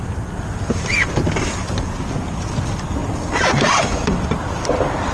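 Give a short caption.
Steady low rumble of wind and water around a plastic fishing kayak, with scattered small clicks from gear being handled on deck.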